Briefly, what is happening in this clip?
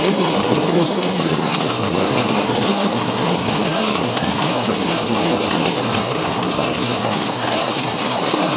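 Steady rain pouring during a thunderstorm: a dense, even patter of drops on surfaces, with no clear thunderclap.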